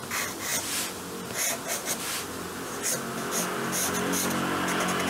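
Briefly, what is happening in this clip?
Soft graphite drawing pencil scratching on drawing paper in short strokes.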